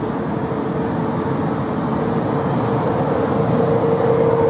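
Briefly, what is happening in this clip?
DB class 111 electric locomotive hauling double-deck coaches past at close range. A steady mid-pitched electric hum runs throughout.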